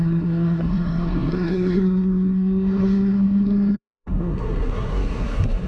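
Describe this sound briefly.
McLaren 600LT Spyder's twin-turbo V8 driven hard on track, heard from inside the cabin.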